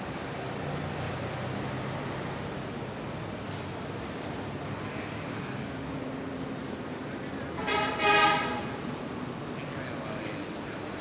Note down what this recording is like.
traffic, busses, trucks, motorbikes, horse carts